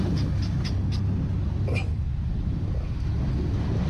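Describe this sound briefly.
Wind buffeting the microphone over the wash of sea on breakwater rocks, a loud steady low rumble.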